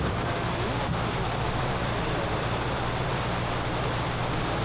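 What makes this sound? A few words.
outboard motor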